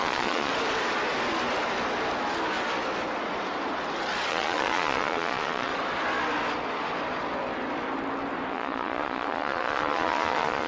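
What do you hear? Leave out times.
NASCAR Modified race cars' V8 engines running at speed as a pack laps the track, several engine notes overlapping in a steady drone.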